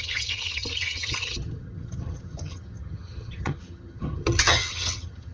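Batter-coated shrimp deep-frying in hot oil in a wok, a dense crackling sizzle that cuts off abruptly about a second in. After that comes quieter handling of cut vegetables being tossed by hand in a stainless steel bowl, with a brief louder clatter about four seconds in.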